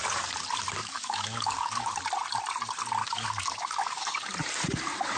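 Water bottle held under the surface of a shallow stream, filling with a faint gurgling trickle of water. A short thump about four and a half seconds in.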